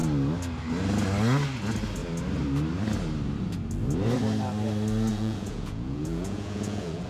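Trail dirt bike engines revving up and down over and over, the pitch rising and falling about once a second, with light clicks and clatter over them: riders trying to power up a steep dirt climb that they can't get up.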